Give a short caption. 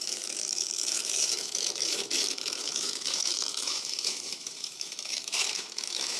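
Masking tape being peeled off freshly painted motorcycle bodywork.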